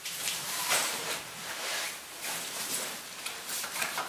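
Irregular rustling and scraping of clothing and handled gear, a string of short scuffs with no steady rhythm.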